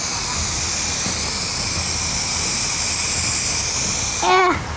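Aerosol spray-paint can hissing steadily as white paint is sprayed onto a canvas, cutting off abruptly about four seconds in. Right after it, a brief high-pitched voice.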